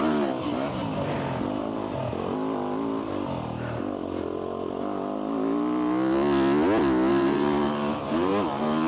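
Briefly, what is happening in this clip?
Dirt bike engine revving up and down as the rider works the throttle and shifts through the gears, with wind rushing past the onboard camera. The pitch climbs and falls repeatedly.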